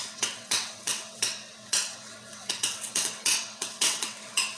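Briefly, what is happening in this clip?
A metal utensil clinking and scraping against a glass mixing bowl while deviled-egg filling is stirred.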